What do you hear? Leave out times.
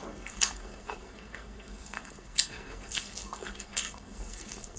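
Close-miked eating by hand: irregular wet smacks and clicks of chewing, with the soft squish of fingers mixing beetroot rice and curry.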